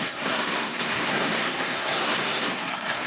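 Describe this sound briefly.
Crushed gravel rattling and scraping against a steel hand trowel as it is raked and spread in the hole.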